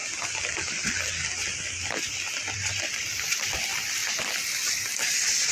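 Rain falling on an open umbrella: a steady hiss of rain with many small, irregular taps of drops on the canopy.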